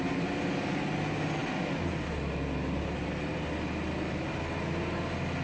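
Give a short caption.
Solaris Urbino 12 city bus heard from inside the cabin: its MAN D0826 LOH17 six-cylinder diesel idles.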